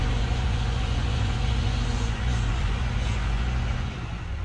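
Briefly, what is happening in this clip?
Perkins diesel engine of a Massey Ferguson 50E backhoe running steadily.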